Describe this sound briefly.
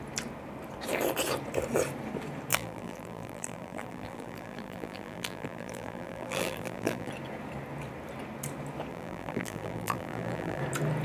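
Close-miked eating of ripe mango: wet biting and chewing of soft mango flesh pulled from the skin, with many scattered sharp mouth clicks and smacks.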